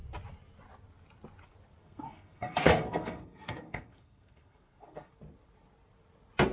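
Knocks and clatter of hard parts being handled at a coin-operated self-service fuel pump: scattered light knocks, a short burst of clatter about three seconds in, and one sharp knock near the end.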